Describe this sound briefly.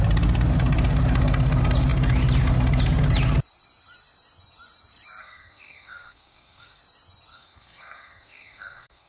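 Small birds chirping again and again, short separate calls over a steady high hiss.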